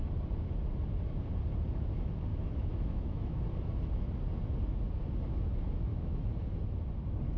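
Car cruising at freeway speed, heard from inside the cabin as a steady, deep road rumble.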